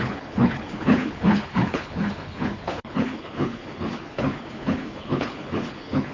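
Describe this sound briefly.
Steam locomotive chuffing: rhythmic hissy exhaust beats that quicken as the engine gets going.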